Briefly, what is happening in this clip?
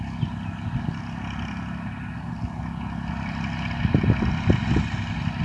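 Massey Ferguson 135 tractor engine running steadily, growing louder as the tractor draws nearer.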